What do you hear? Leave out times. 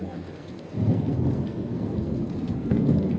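Rain falling steadily.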